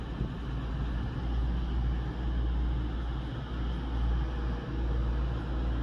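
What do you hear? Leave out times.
High Speed Train (InterCity 125) diesel running past on the far platform road, a loud dense rumble and wheel noise.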